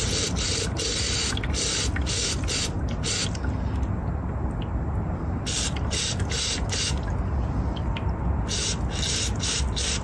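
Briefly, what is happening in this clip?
Aerosol brake cleaner sprayed through a straw into a diesel NOx sensor in repeated short hissing bursts, in three runs, flushing carbon build-up out of the sensor. A steady low rumble runs underneath.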